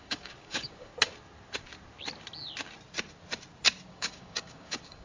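Metal hand trowel digging into dry, clumpy soil: a run of sharp, irregular scrapes and clicks, two or three a second, that stop about five seconds in. A bird chirps briefly in the middle.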